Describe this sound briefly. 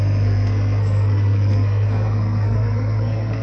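Case 770EX backhoe loader's diesel engine running steadily under load as the backhoe digs and swings soil into a tipper truck.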